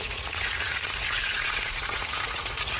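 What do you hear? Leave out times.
Breaded Kentucky bass fillets frying in hot oil in a cast iron skillet.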